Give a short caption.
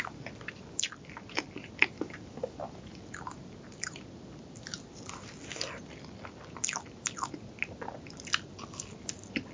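A person eating soft strawberry mousse cake close to the microphone: chewing and biting with many short, sharp mouth clicks coming irregularly.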